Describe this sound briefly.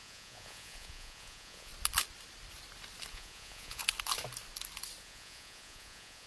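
Open wood fire crackling, with scattered sharp pops from the burning twigs and dry leaves.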